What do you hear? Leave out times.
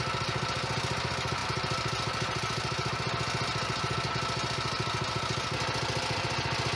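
Predator 212 single-cylinder overhead-valve engine running steadily.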